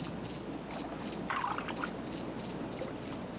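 Cricket chirping in a steady high-pitched series, about four chirps a second, with a brief louder noise a little under one and a half seconds in.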